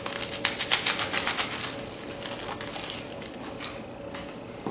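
Crisp friselle bread crunching as it is bitten into and chewed: a rapid run of crackling crunches for about two seconds, thinning to scattered crunches.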